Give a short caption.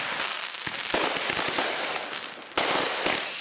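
Fireworks going off at close range: dense crackling and popping throughout.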